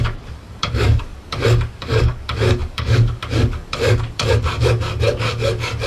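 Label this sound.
metal file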